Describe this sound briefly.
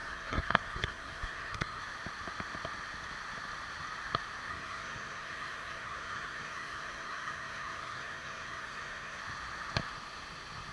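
Waterfall splashing down over stepped rock ledges in many thin streams: a steady, even rush of falling water.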